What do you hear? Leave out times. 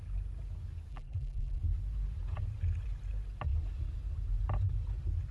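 Small waves slapping against the hull of an aluminium dinghy in short, irregular knocks and clicks, over a steady low rumble.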